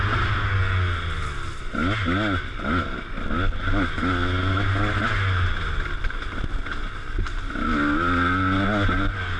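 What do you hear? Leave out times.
KTM 125 SX's single-cylinder two-stroke engine revving up and dropping off over and over as the bike is ridden hard through gears, heard from a helmet camera. A few sharp knocks from the bike over rough ground come through along the way.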